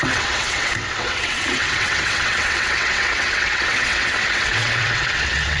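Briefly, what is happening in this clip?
Prawns shallow-frying in hot oil: a steady sizzle, with a few light clinks of a slotted steel spoon on the pan and plate as the prawns are lifted out.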